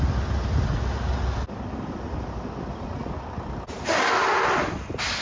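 Semi truck's diesel engine rumbling low as it pulls up, cutting off a little under two seconds in; about four seconds in the air brakes let out a loud hiss of about a second, followed by a second, shorter hiss as the truck stops.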